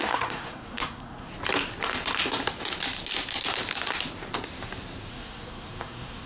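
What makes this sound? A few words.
plastic bag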